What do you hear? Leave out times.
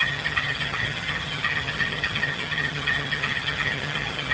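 Model train running on the layout: a steady whir and rumble of the small motor and wheels on the track, with a high, rapidly pulsing tone.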